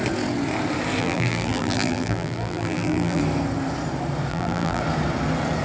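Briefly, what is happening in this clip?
Engines of several dirt-track stock cars running as they circle the oval, their pitch rising and falling as the cars accelerate and lift.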